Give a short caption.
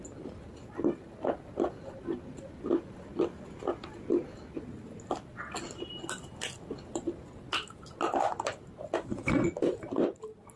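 Baked clay pieces (Punjab ki mitti) being bitten and chewed close to the microphone: a run of sharp, irregular crunches.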